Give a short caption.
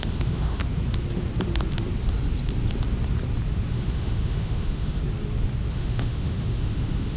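Outdoor ambience.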